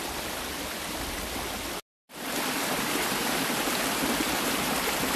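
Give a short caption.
Waterfall rushing, a steady noise of falling water.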